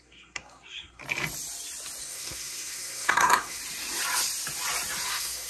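A wooden spoon scraping and stirring through a hot frying pan of butter-parched flour as cherries and raisins go in. A steady sizzle starts about a second in, with a louder scrape a little past three seconds.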